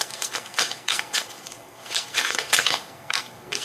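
A tarot deck being shuffled and handled by hand: irregular quick card flicks and taps, in short clusters.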